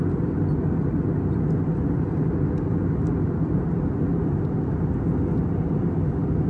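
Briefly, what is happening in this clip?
Steady, loud drone inside the cabin of an Airbus A320neo in flight: engine and airflow noise, deep and unchanging, with a low hum.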